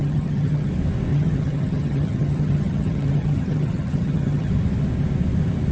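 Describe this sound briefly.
Air conditioner running: a steady, unchanging low rumble of noise.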